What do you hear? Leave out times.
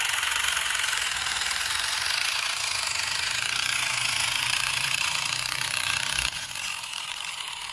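Motors of remote-control toy construction trucks running with a dense mechanical rattle and whir.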